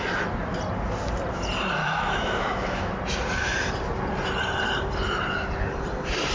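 A man breathing as he climbs an outdoor steel ladder high on a building, with one louder breath about two seconds in.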